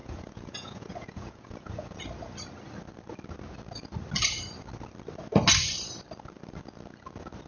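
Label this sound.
barbell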